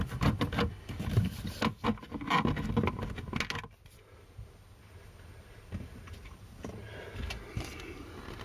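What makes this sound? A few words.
ratchet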